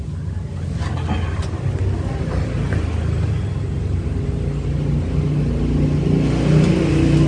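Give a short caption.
A motor vehicle's engine rumbling.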